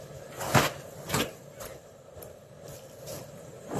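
Metal ladle knocking and clinking against a steel saucepan of boiling maple syrup, a few separate knocks with the loudest about a second in, over the steady hiss of the camp stove's burner.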